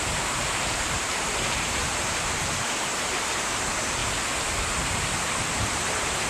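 Steady rush of falling and splashing water from a plaza fountain and rock cascade.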